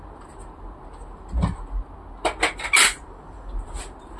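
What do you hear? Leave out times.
Scattered handling knocks and clicks.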